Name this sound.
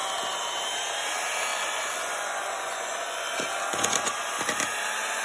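hand mixer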